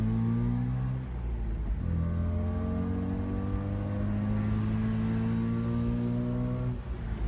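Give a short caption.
First-generation Mazda RX-7's carbureted rotary engine heard from inside the cabin, pulling up through the gears with its pitch rising.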